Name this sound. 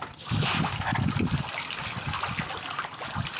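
fish splashing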